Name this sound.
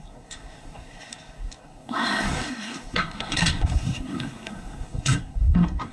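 torque wrench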